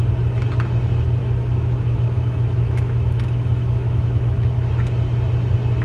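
A few faint light clicks as tiny screws are backed out of a fishing reel's end cap with a small screwdriver and dropped onto a wooden table, over a steady low hum.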